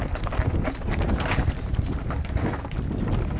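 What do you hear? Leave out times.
Wind rumbling on the microphone of a mountain bike riding fast down a rough dirt trail. Irregular knocks and rattles come from the bike jolting over roots and stones.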